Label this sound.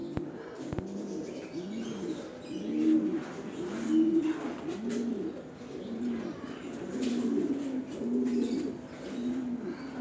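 pigeon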